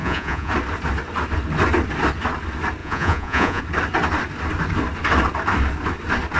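Haier I-Pro Series 7 front-loading washing machine tumbling a wash load: a steady low hum from the drum drive under irregular surges of water and wet laundry sloshing and splashing in the drum.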